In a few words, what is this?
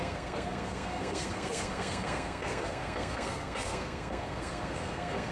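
freight train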